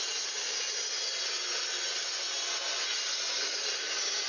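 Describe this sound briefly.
Vertical panel saw cutting through a sheet.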